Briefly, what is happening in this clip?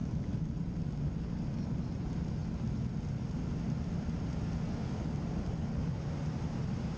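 Automatic tunnel car wash running around an open-top Jeep: a loud, steady rush of water spray and spinning brushes.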